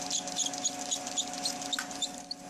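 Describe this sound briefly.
Ultrasonically vibrated drill bit humming with several steady tones.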